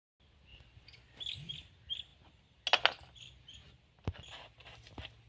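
Small birds chirping in short repeated calls, with a loud quick clatter of hard handling noises about two and a half seconds in and a single sharp click a moment later, from hands working at a plastic backpack sprayer with its engine off.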